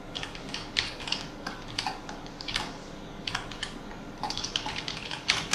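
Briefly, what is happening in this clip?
Typing on a computer keyboard.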